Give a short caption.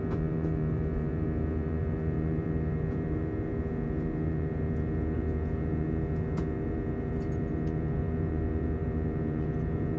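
Airbus A320 cabin noise in flight: a steady jet-engine drone and airflow rumble with several steady engine tones held over it, and a few light clicks.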